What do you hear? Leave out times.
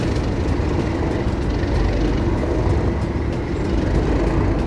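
Class 37 diesel-electric locomotive's English Electric V12 engine running steadily as the locomotive pulls slowly away, growing slightly fainter.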